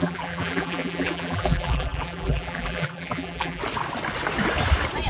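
Wind buffeting the microphone in irregular low gusts over water lapping.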